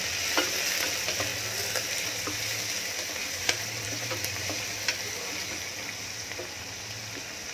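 Chopped onions, curry leaves and whole spices sizzling in hot oil in a pressure cooker as they are stirred with a wooden spatula, with a few sharp clicks of the spatula against the pot. The sizzle eases a little toward the end.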